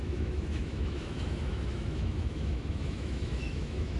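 Empty covered hopper cars of a unit grain train rolling past, their wheels on the rails making a steady, low rumble.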